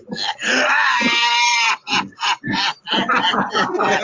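A man's voice lets out a long held wail, lasting about a second, then breaks into choppy bursts of laughter.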